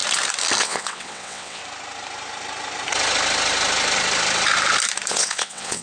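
Hard plastic toys cracking and snapping under a slowly rolling car tyre: a burst of sharp cracks at the start and another about five seconds in. The car's engine runs steadily underneath.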